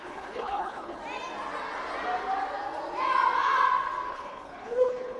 Plaça de Sant Felip Neri
Kids having freetime before lunch in a public square, famous for its historical influence. In this square, during the civil war, people was executed by firing squad.